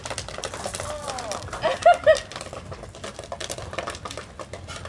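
Popcorn popping in a Griswold cast-iron skillet over a wood fire, a rapid, irregular clatter of small ticks. About two seconds in, two short high-pitched vocal cries stand out as the loudest sound.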